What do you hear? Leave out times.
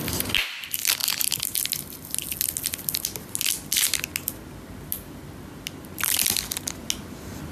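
Plastic wrapper of an individually wrapped cough drop being torn open and crinkled, in bursts of crackling rustle with a few sharp clicks.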